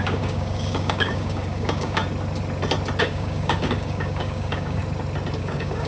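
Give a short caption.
Mini excavator engine running steadily while the machine crawls on its tracks, with frequent clanks and rattles from the tracks and undercarriage. It is compacting backfilled soil over a buried pipe by driving over it.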